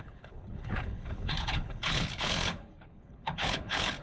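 Ratchet wrench clicking in short strokes, about five bursts in two groups, as nuts on a SumoSpring mount's bolts are run up evenly, over a low steady rumble.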